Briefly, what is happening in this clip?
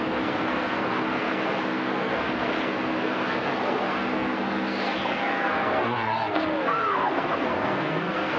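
CB radio receiving a crowded AM channel during skip: a steady wash of band static, several steady heterodyne whistles where carriers overlap, and garbled distant voices. Later on, a whistle glides down in pitch.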